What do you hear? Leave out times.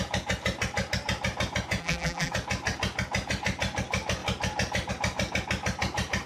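Engine of a tube-well boring rig running steadily, with an even, rapid chugging beat and a faint whine over it.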